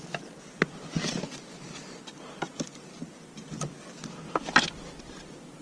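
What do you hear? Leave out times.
Wooden poles and sticks knocking and scraping against each other as they are set upright side by side in a stick wall, in scattered light taps and clicks with a few sharper knocks.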